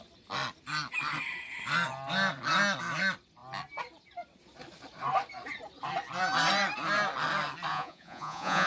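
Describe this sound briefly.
A flock of African geese honking, many calls overlapping.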